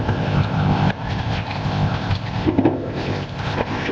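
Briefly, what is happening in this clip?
A hydraulic excavator's engine runs steadily while its bucket tears into a building's timber structure: repeated cracking and splintering of wood and crunching of debris.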